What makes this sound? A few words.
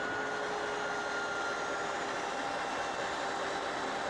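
truck engine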